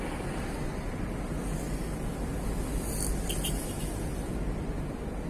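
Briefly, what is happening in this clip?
Steady road and engine noise of a moving car heard from inside the cabin: a low rumble under an even rushing of tyres and wind.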